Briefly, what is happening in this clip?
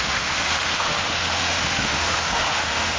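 1923 Ford Model T truck's four-cylinder engine running as the truck drives past on a gravel driveway.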